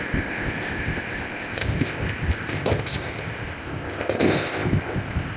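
Tennis serve struck across the court: a faint pock of racquet on ball about three-quarters of the way through, with a few quieter taps before it, over steady background noise.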